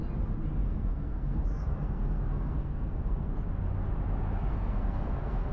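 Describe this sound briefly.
Steady road and wind noise inside a moving car at highway speed: a low, even rumble from the tyres and engine mixed with the rush of air through an open window.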